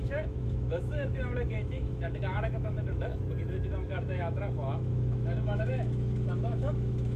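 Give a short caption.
Bus engine idling steadily, heard from inside the bus cabin beside the driver's seat.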